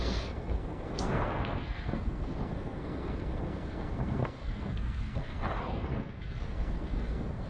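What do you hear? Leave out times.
Wind buffeting the microphone of a camera riding on a mountain bike at speed, over a steady rumble of tyres rolling on a gravel track. A few sharp clicks from the bike rattling.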